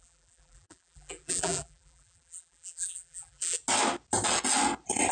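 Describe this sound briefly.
Fabric shears cutting through cloth along a marked curve.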